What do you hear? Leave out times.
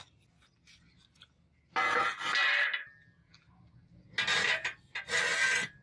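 A rusted steel blade scraping and knocking against a rusty steel channel tray on concrete as it is set down in it.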